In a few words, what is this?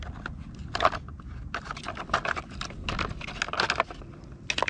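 plastic toy parts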